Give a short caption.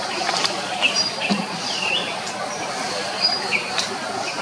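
Small birds chirping in the surrounding trees: many short, repeated chirps over a steady background hiss.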